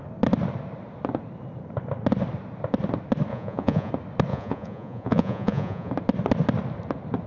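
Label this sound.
fireworks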